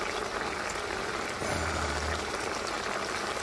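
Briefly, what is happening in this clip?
Mackerel and radish braise bubbling and sizzling steadily in a wide black iron pan.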